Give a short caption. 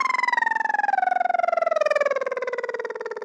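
A woman humming and whistling at the same time: one long note that glides up.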